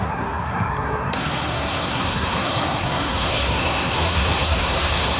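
Cordless drill running, its bit boring drainage holes through the base of a black plastic compost bin. It becomes a steady, bright whirring hiss with a faint high whine about a second in.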